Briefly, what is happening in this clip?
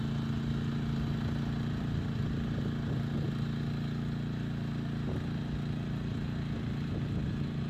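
Tracmaster 740 two-wheel tractor's engine running steadily under load, driving a 75 cm power harrow through the soil.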